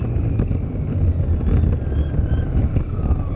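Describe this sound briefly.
Kyosho Mini-Z RC car's small electric motor and drivetrain whining, rising and falling in pitch with the throttle, heard from a camera riding on the car over a steady low rumble of wheels and wind.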